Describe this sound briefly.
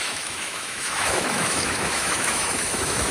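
Tent fabric rustling as a dome tent is handled and raised on its poles.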